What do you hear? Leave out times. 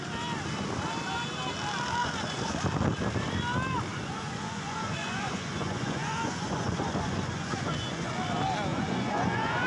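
Motorcycle engines running at speed with wind buffeting the microphone, and many short shouts and calls from people riding along throughout.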